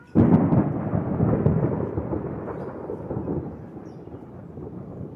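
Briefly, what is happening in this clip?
Two thunderclaps.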